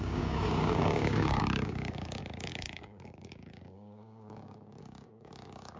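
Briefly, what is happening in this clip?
Rally cars going flat out on a gravel stage, one after another, engines revving hard as each approaches and dropping in pitch as it goes past. The sound changes abruptly between passes.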